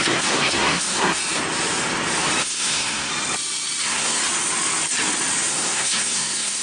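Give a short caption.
Automatic parallel paper tube making machine running.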